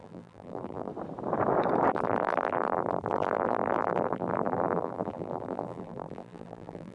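A gust of wind on the microphone: a rough rushing noise that swells about a second in, peaks midway and dies down again.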